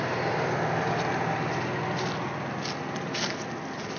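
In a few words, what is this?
generator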